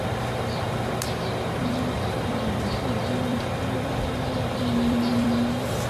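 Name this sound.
bird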